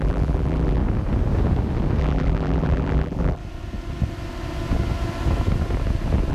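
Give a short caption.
Storm 8 multirotor drone's electric motors and propellers running in flight, heard from the camera mounted on it, with heavy wind and prop-wash noise on the microphone.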